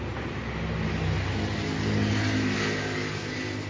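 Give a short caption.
A few light knocks.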